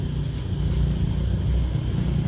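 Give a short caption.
Low rumble of wind buffeting the microphone.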